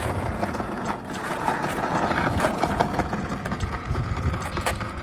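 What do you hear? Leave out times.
Skateboard wheels rolling over stone paving tiles with a steady rumble, broken by a few sharp clacks of the board against the ground.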